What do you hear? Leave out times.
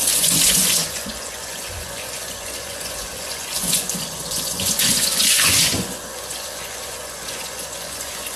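Water from a tap splashing into a sink while dishes are washed.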